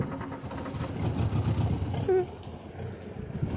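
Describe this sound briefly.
Engine of a crash-damaged car running at idle.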